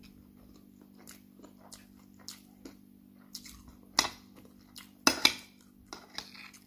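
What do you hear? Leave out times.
Close-up chewing and mouth smacking on a mouthful of jollof rice, with a metal fork or spoon clicking against the plate.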